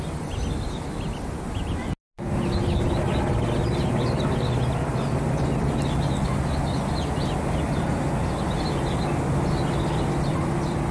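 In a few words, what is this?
birds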